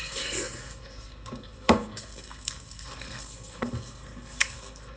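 Close-up wet eating sounds of a person chewing a mouthful of pork fry and rice, with a few sharp mouth smacks or clicks, the loudest about two seconds in.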